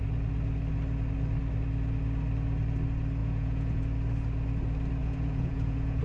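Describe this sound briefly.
Case IH Puma 155 tractor's six-cylinder diesel engine running at a steady speed, heard from inside the cab as the tractor drives slowly along.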